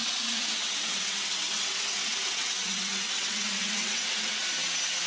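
Handheld electric power tool running steadily on pallet wood, a continuous high-pitched whine and hiss as it carves grooves.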